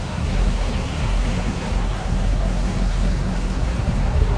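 Motorboat engine running steadily at slow speed while the boat is under way, a low rumble with a haze of water and air noise over it.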